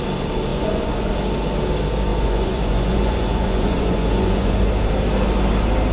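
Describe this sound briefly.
Steady mechanical drone of dairy barn machinery: a low hum made up of several steady tones over a noisy rush.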